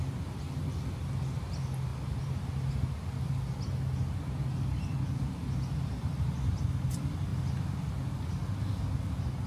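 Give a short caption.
Steady low rumble of road traffic, with a few faint high chirps over it.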